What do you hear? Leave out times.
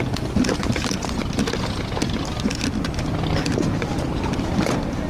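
Footsteps scuffing and knocking on rock and loose grit as people pick their way down a boulder slope.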